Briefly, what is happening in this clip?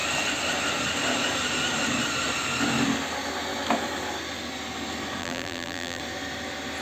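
360 S9 robot vacuum cleaner running as it mops the floor.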